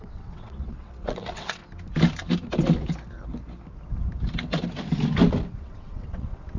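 Clattering and rustling from food and kitchen things being handled: two spells of quick sharp knocks and crackles, the first about a second in and the second about four seconds in, over a low steady rumble.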